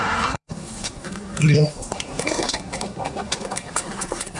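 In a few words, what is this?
chewing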